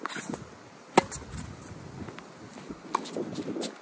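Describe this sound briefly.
Tennis ball struck by rackets during a rally.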